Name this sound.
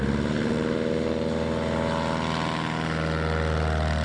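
propeller airplane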